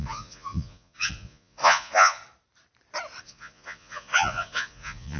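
Small shaggy dog giving a string of short, sharp barks and yips in quick bursts, the loudest two close together a little past one and a half seconds in, then a brief pause about two and a half seconds in before the barking resumes, excited at a rabbit in its hutch.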